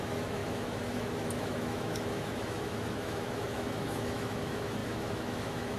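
A steady mechanical hum holding several steady tones, with a few faint light clicks as small metal carburetor parts are handled and the float bowl is fitted back on.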